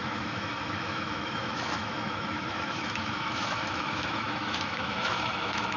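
Raku kiln's burner running with a steady rushing sound, with a few faint clicks as the hot piece is lifted out with tongs.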